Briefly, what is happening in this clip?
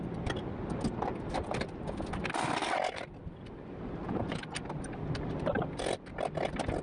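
Wrenches and steel suspension parts clinking and clanking as a front strut is unbolted from a Subaru Impreza's steering knuckle and pulled out. Small metallic clinks and rattles throughout.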